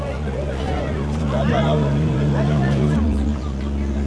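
Steady low hum of the MV Ilala ferry's diesel machinery running while she lies at the quay. Its tone shifts suddenly about three seconds in, with people's voices over it.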